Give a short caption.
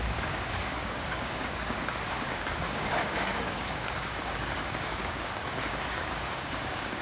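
Steady rain falling, an even, continuous hiss.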